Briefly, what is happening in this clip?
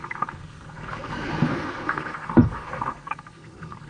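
A kayak moving through choppy water.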